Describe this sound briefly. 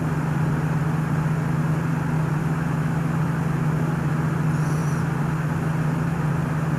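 A steady low hum over a faint noise bed.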